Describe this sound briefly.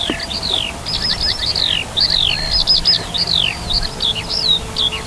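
Small birds singing over fields.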